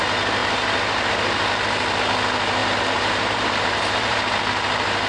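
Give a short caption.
Zoomlion crawler combine harvester running steadily at a standstill while its unloading auger discharges rice grain through the spout into a sack: a constant engine hum with steady machine tones over it.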